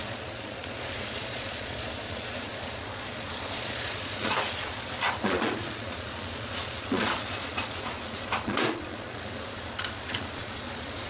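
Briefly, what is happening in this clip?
Deep-fried tofu and green onions sizzling in a frying pan in a seasoning sauce.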